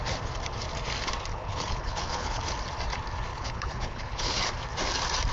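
Gray squirrel feeding in a bird feeder's seed tray close to the microphone: seeds shifting and rattling, with small clicks and scratches and a louder knock near the end.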